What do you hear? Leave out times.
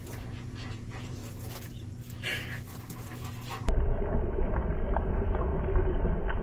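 Short breathy hissing puffs from a bearded dragon over a steady low room hum, two of them clearer.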